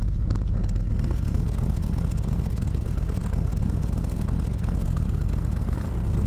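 Trike engine running at a steady idle through a Jekill & Hyde aftermarket exhaust, a loud, even, low-pitched exhaust note from the chrome tailpipes.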